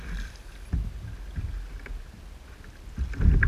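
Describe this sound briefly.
Splashing and dripping water as a landing net holding a snapper is lifted out of the sea and swung aboard a plastic kayak.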